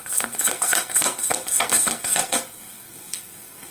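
A deck of tarot cards being shuffled by hand: a quick run of card flicks and riffles that stops about two and a half seconds in.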